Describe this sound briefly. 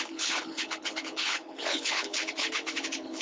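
Steel trowel scraping through cement-based tile adhesive on a concrete floor in many quick, uneven strokes, as the mortar is spread out and combed into ridges with a notched trowel.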